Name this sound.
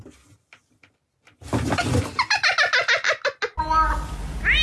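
cat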